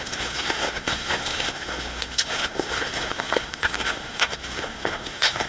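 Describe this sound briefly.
Cloth diaper cover being wrapped and fastened over a prefold on a plastic doll: soft fabric rustling with a scattering of sharp clicks.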